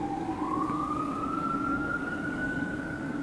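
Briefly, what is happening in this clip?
A siren wailing slowly.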